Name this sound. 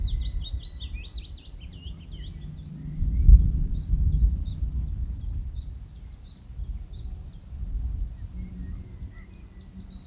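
songbird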